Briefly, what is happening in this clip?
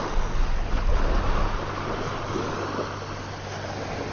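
Small waves lapping and washing onto a sandy shore.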